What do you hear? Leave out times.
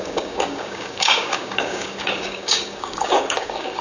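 Wet chewing and biting of seafood, with frequent irregular sharp clicks and mouth smacks.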